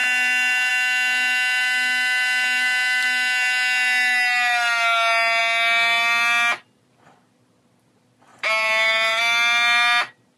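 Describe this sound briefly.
Countertop vacuum sealer's pump running with a steady hum as it draws the air out of the bag.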